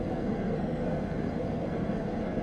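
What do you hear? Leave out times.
Steady low rumble inside a parked car's cabin with the engine running and the ventilation fan blowing.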